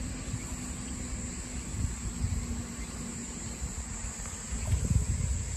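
Insects calling in a steady high drone, over a low, gusting rumble of wind on the microphone.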